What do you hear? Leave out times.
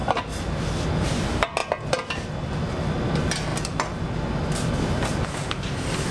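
Bakery kitchen work: frequent sharp knocks and clacks of trays, pans and utensils over a steady low hum.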